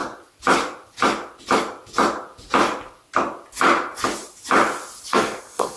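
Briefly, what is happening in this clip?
Kitchen knife slicing a tomato on a wooden cutting board.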